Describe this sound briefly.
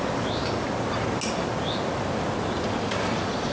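Near-quiet outdoor ambience with a few sharp clicks.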